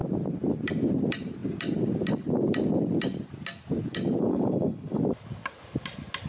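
A short wooden stake being pounded into soft ground with the end of a long wooden pole: sharp wood-on-wood knocks about two a second, eight in a row, then four fainter ones near the end.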